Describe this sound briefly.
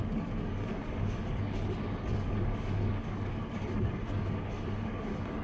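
Wind and road noise on a bicycle-mounted action camera during a ride, with a steady low hum underneath.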